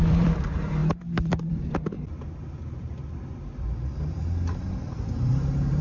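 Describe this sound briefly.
Ford 6.7 L Power Stroke V8 turbodiesel heard from inside the cab of an F-350 dually, running an aftermarket level-5 tune. Three gentle pulls.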